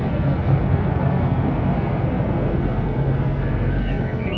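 A motor vehicle's engine running steadily with a low hum, over a steady rush of noise; a bird chirps several times near the end.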